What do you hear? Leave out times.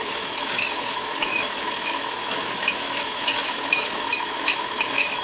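KitchenAid tilt-head stand mixer running, its flat beater turning through stiff spritz cookie dough as the almonds are blended in.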